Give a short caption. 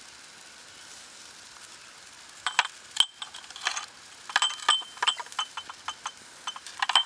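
Cup and spoon clinking against a stainless steel wok as seasonings are added and stirred in.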